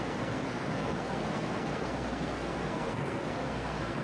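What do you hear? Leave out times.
Steady, even noise of a fish-processing line on a ship's factory deck: machinery running and water flowing.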